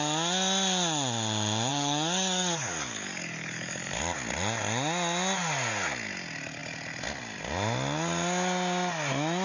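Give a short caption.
Stihl two-stroke chainsaw cutting into the base of a standing dead pine. The engine note keeps dropping as the chain bogs into the wood and picking up again as the load eases.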